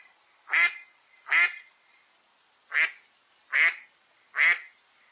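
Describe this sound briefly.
Duck quacking repeatedly.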